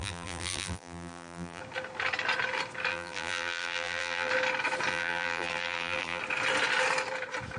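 Hand ratchet wrench clicking rapidly and steadily for several seconds as a nut or bolt on the truck's front suspension is turned, after a few separate clicks at the start.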